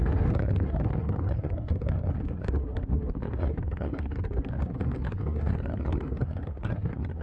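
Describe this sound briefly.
Steady rush of wind on the microphone of a moving motorcycle, with a low rumble of engine and road noise underneath.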